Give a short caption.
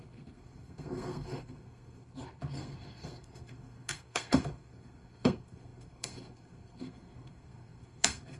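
Small plywood parts of a wooden mechanical model kit being pressed and fitted together by hand: scattered light clicks and taps with soft rubbing of wood on wood, a few sharper clicks standing out.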